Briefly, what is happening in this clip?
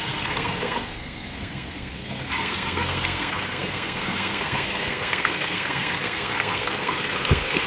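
Water gushing and splashing onto a floor as it is thrown out of a plastic container to wash the floor.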